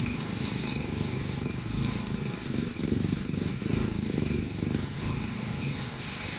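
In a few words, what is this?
cat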